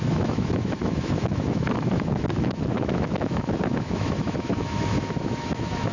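Wind buffeting the microphone aboard a motorboat running at speed while towing a water skier, with the engine and the churning wake underneath. A faint steady whine runs through it.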